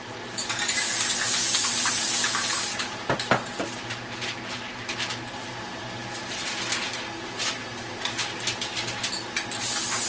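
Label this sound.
spray paint can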